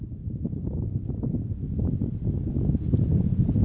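Wind rumbling on the microphone, with faint scattered crunches of boots on loose stony ground.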